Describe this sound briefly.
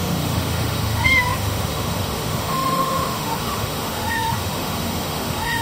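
Little owls (Athene noctua) giving their cat-like mewing courtship calls.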